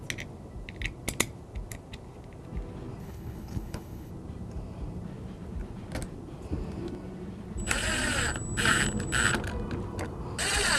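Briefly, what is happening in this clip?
Light clicks and taps of parts being handled.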